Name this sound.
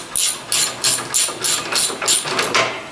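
ratchet wrench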